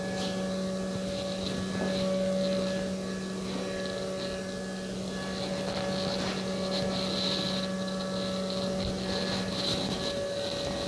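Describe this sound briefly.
Steady electrical hum made of a low tone with several higher steady tones above it, with faint scattered clicks.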